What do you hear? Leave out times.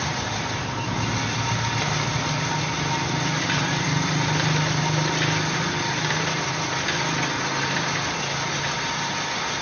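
Homemade cylinder honing machine running, its electric motor driving a hone through belts and gears inside an engine block's cylinder bore.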